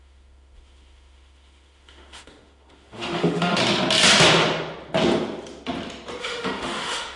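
Lever-action laminate cutter shearing through a click-laminate panel: a loud noisy crunch of about a second and a half starting some three seconds in, followed by a few shorter knocks from the cutter and panel.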